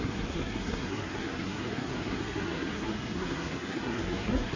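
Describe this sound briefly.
Handheld hair dryer blowing steadily, a loud even rushing of air aimed at the hair.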